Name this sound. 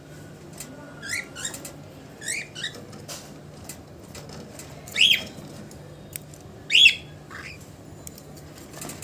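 cockatiel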